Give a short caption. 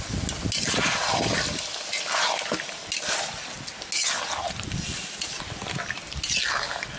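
Long metal spatula stirring chicken curry in a steel karahi.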